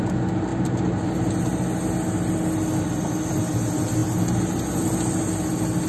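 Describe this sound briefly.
Engine of a Zyryanin all-terrain vehicle running steadily under way, heard from on board.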